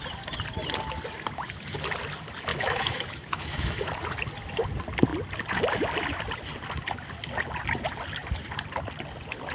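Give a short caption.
Irregular water splashing and sloshing at the edge of a muddy pond, with scattered small knocks and some wind on the microphone.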